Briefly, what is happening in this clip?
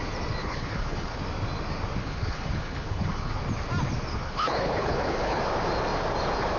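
Outdoor background with birds calling faintly in short chirps and glides.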